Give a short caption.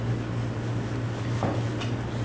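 Sharp knocks on a plastic cutting board as raw beef slices are handled.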